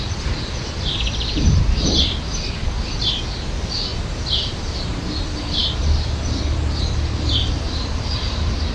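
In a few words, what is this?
bee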